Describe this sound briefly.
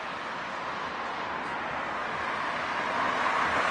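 Road traffic: a car approaching along the road, its tyre and engine noise growing slowly louder.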